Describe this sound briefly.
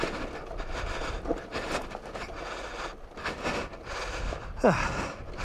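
Aprilia Tuareg 660 adventure motorcycle freewheeling downhill with its engine off, its tyres crunching over loose rock and gravel, with irregular knocks and rattles from the bike.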